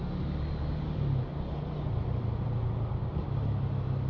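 Small motorcycle engine running steadily under way, with wind and road noise over it; the engine note dips briefly about one and a half seconds in and then settles slightly lower.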